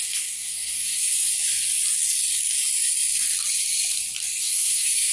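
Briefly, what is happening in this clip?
A steady high hiss that swells and fades in level, with a few faint ticks.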